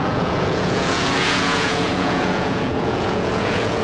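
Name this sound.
race car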